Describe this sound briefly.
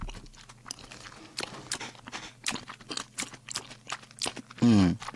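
A person eating cream jjamppong noodles into a close microphone.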